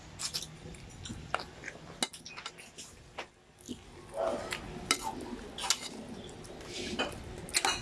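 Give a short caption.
Close-up mouth sounds of eating chicken feet by hand: chewing, sucking and lip smacks, heard as many short, scattered clicks and smacks.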